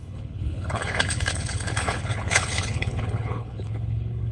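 Car tyre rolling over and crushing filled rubber chicken toys: a crackling crunch with sharp clicks from about a second in, for a few seconds, over the low steady hum of the car's engine, which stops near the end.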